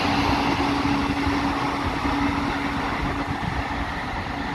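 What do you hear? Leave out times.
Trenitalia Pop ETR 104 electric multiple unit pulling away from the platform.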